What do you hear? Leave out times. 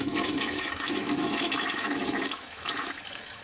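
Toilet flushing.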